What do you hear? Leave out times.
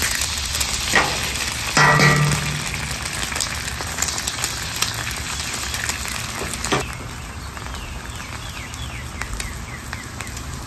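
Eggs frying in oil on a Blackstone griddle's steel top, a steady sizzle kept up by residual heat with the burners off.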